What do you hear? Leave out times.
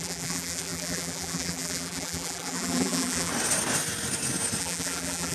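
T-45C Goshawk jet engines running on a carrier flight deck: a steady jet whine with high tones over a rushing noise.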